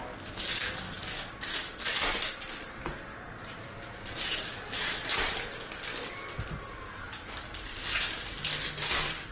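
Foil trading-card pack wrappers crinkling and tearing open, in several short bursts of sharp rustling.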